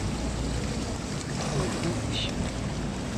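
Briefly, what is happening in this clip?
Steady indoor swimming-pool ambience: water lapping and sloshing along the pool edge over a low, even rumble.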